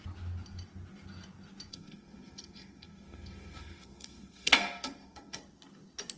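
Small metal parts being handled: a cast aluminium intake manifold end casting set onto its studs on a VW Type 1 cylinder head, then a nut and washer fitted onto a stud by hand. Light scattered clicks and taps, with one louder knock about three-quarters of the way through.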